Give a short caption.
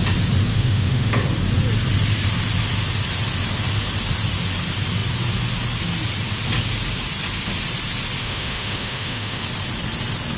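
Automatic car wash spraying water over the truck's roof and windshield.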